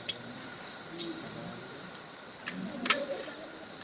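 Crickets chirping in a steady, high-pitched trill, with a few sharp clicks scattered through; the loudest click comes about three seconds in.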